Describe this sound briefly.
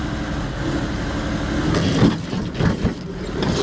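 Heavy vehicle engine running steadily as a multi-axle lowboy trailer carrying a crawler bulldozer rolls over packed snow, with many short knocks and rattles throughout.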